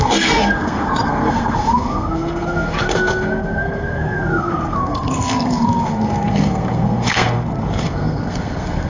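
Emergency vehicle siren in a slow wail, its pitch climbing gradually and then sliding down, each rise and fall taking about four to five seconds. A few sharp knocks at the very start and a single click about seven seconds in.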